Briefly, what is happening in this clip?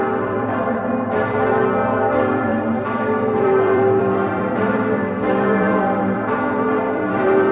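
Full peal of large Grassmayr-cast bronze church bells swinging, recorded up in the bell tower, the deep bells humming on between strokes.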